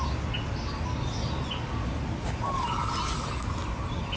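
Birds chirping in the background: scattered short, high chirps and a few brief whistled notes, over a steady low hum.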